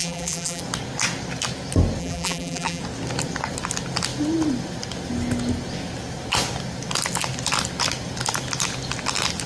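Plastic Oreo biscuit packet crinkling and tearing as it is peeled by hand off a frozen popsicle, in scattered crackles with one sharp snap about six seconds in and quicker crinkling near the end.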